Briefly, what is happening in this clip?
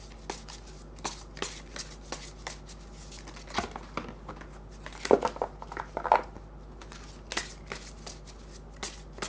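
A deck of tarot cards being shuffled by hand.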